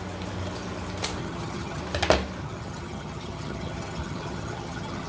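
Scissors cutting open a plastic fish shipping bag: two sharp clicks about a second apart, the second louder. Underneath runs the steady low hum and water noise of a running aquarium.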